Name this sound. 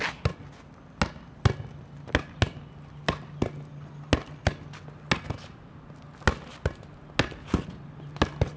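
ball bounce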